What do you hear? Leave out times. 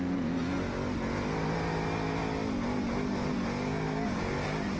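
Can-Am ATV's V-twin engine running close up as it is ridden, repeatedly revving up and easing off.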